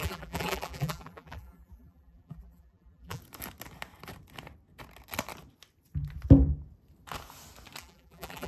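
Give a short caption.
Plastic LEGO minifigure blind bag crinkling and tearing as gloved hands squeeze it and rip it open, in long stretches with short pauses.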